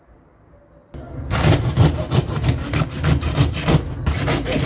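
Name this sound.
knife cutting cabbage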